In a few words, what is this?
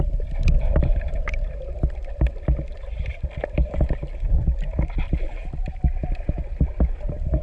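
underwater noise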